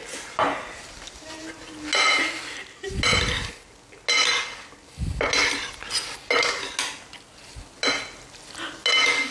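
Metal serving utensils scraping and clinking against a ceramic bowl as a farfalle pasta salad is tossed, in strokes about once a second, with a couple of duller knocks.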